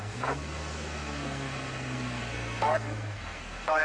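A 1993 Ford Aerostar's V6 engine idling, a steady low hum that stops shortly before the end, with brief fragments of a man's voice over it.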